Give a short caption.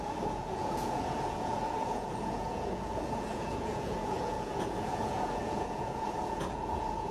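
Interior sound of a Siemens C651 metro train running at speed: a steady rumble of wheels on track under a constant high whine, with a few faint clicks.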